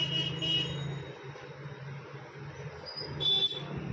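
Road traffic: vehicle horns give a double toot near the start and a short toot near the end, over a steady low engine hum.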